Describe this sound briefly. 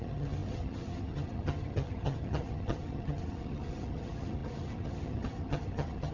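Paintbrush brushing and dabbing paint onto textured drywall to blend a repair into the surrounding wall.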